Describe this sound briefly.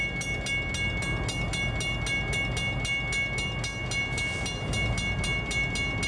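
Level crossing's electric bell ringing rapidly and without a break while the crossing is activated.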